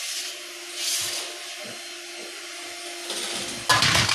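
Steady machine hum, with a couple of brief swishes early on, then near the end a loud clatter of metal on metal as an aluminium cooking pot and a round steel tray are handled on a stainless-steel counter.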